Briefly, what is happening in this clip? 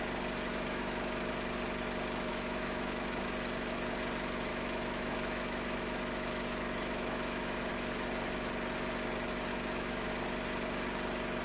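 A steady mechanical whirr with a constant hum, unchanging throughout, with no rise, fall or separate events.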